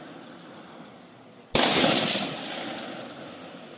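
A single loud rifle shot a little under two seconds in, its echo dying away over the next couple of seconds. The fading tail of an earlier shot is heard at the start.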